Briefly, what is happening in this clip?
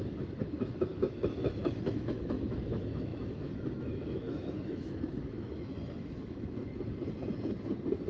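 Empty intermodal spine cars of a freight train rolling past: a steady rumble of steel wheels on rail.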